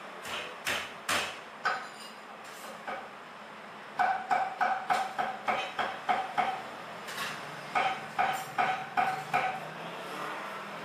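Cleaver chopping on a chopping block: sharp strikes with a ringing metallic note, first a few scattered blows, then two quick runs of about four strikes a second.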